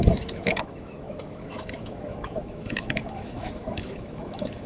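Small screwdriver turning screws out of a plastic solar light housing: irregular light clicks and scrapes of the metal tip on the screw heads and plastic, with a couple of louder knocks about half a second in.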